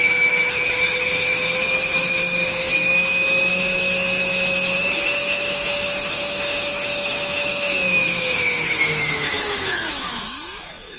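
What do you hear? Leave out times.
Brushless FPV drone motor spinning a 5.1-inch three-blade propeller (5140) under PWM-tester throttle.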